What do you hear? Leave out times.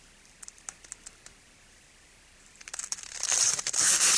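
Moose hooves crunching and scraping in crusted snow close to the microphone, in three long bouts of crackling with short pauses between.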